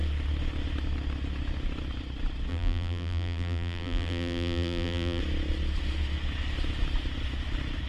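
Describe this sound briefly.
Off-road trail motorcycle engine running under the rider.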